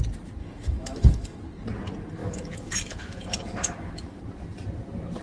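Handling of a camera gimbal's small mounting plate and a mirrorless camera. There are two dull knocks in the first second or so, then scattered light clicks and rattles.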